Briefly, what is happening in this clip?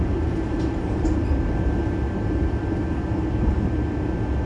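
Electric tram running along its rails, heard from inside the car: a steady rumble of wheels and running gear with a constant high whine, and a few faint clicks.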